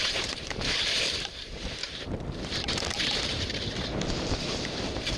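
Wind buffeting the microphone during a fast descent through powder snow, with a rising hiss of snow spray on the turns, about half a second in and again near the middle.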